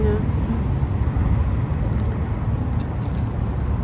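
Steady low rumble of road traffic, with no single event standing out.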